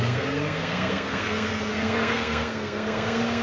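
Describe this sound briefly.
Off-road 4x4's engine held at high revs under full throttle as it climbs a steep muddy slope.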